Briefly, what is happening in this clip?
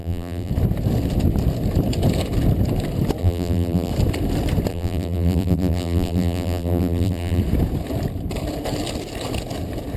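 Mountain bike rolling over loose volcanic gravel and lava rock.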